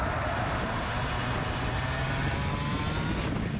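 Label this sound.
kart engine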